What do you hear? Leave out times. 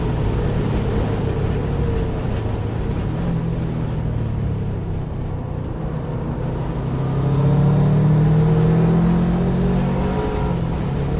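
A car's engine heard from inside the cabin while lapping a race track.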